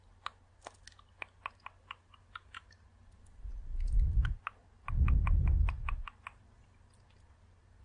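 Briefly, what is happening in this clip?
Close-miked ASMR mouth sounds.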